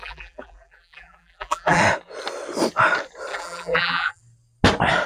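Indistinct low talk mixed with mouth and eating sounds while noodles are eaten, with a sharp loud smack just before the end.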